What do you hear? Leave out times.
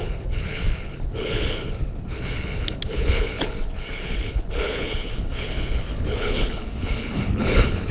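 Mountain bike rolling fast over a dirt trail: tyre and frame rumble with wind buffeting the body-mounted camera.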